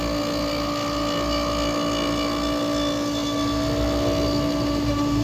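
Onefinity CNC router spindle running at a steady high pitch while its bit mills a pocket in end-grain larch, with the rough noise of the cut underneath.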